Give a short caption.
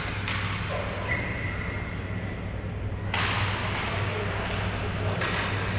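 Ice rink ambience during a hockey game: a steady low hum under repeated bursts of scraping noise from skates on the ice, with faint voices echoing in the big hall.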